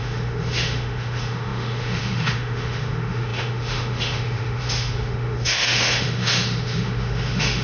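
Paintbrush strokes swishing on a canvas, mostly faint, with one louder, brief swish about five and a half seconds in, over a steady low hum.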